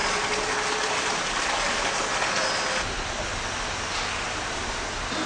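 Steady rushing noise with an abrupt change in its texture about two and a half seconds in.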